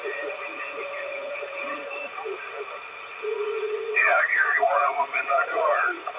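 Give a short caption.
Single-sideband voice traffic on the 11-metre CB band through a CRT SS-9900 transceiver's speaker, tuned to 27.385 MHz lower sideband. Several crowded stations are heard as intermittent, garbled bursts of speech over band hiss, with steady whistling tones from overlapping carriers.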